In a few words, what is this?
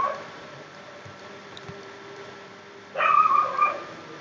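dog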